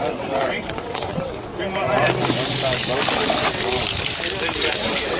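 Water splashing and running, starting about one and a half seconds in, as fish are emptied from a wet weigh bag into a plastic weigh basket, over crowd chatter.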